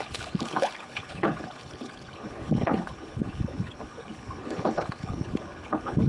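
Wet mullet net being hauled hand over hand into a small boat: irregular splashes and knocks every second or so as net, floats and line come over the side.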